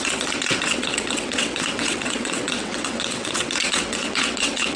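A spoon beats thick, creamy dalgona coffee mixture (instant coffee, sugar and water) in a bowl by hand. It makes rapid, even clicking and scraping strokes, about five or six a second.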